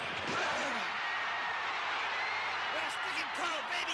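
Stadium crowd noise with men shouting on the field and sideline, and a few sharp thuds of football pads colliding.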